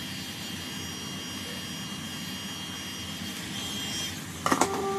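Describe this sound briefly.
Small handheld heat gun blowing steadily with a high whine, warming the iPad Pro 10.5 screen to soften the display adhesive.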